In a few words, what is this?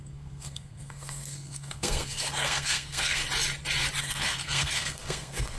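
tissue rubbing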